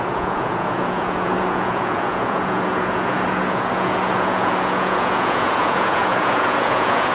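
Distant vehicle noise: a steady rushing hum with a faint low drone under it, growing louder over the last few seconds.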